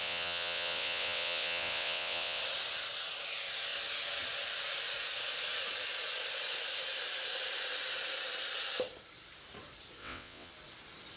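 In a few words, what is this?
steam locomotive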